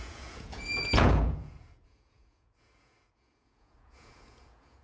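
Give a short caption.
Wooden door pushed open.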